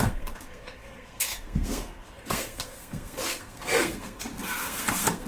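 Sealed cardboard box being opened: packing tape slit with a box cutter, the box moved and its lid flap pulled up, giving a run of scrapes, rubs and knocks.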